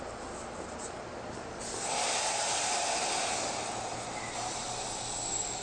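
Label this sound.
train air release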